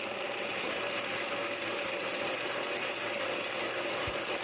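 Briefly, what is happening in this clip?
Countertop electric blender running, churning milk, chocolate and crushed ice into a shake.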